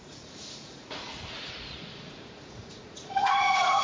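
Steady hiss of a fueled Falcon 9 venting liquid-oxygen boil-off on the pad, starting about a second in. Near the end a much louder steady sound with several level pitches cuts in over it.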